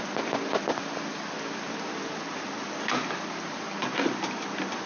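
Sharp, irregularly spaced clicks and taps from a brass pendulum clock mechanism being handled and tested: a quick run of four near the start, then single clicks about three and four seconds in.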